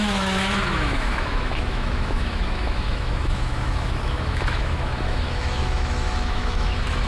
berlin, frobenstr, tree cut and street prostitution
prostitutes on the street speaking to passengers, the sound of a machine saw cutting trees
soundmap d: social ambiences/ listen to the people - in & outdoor nearfield recordings
frobenstrasse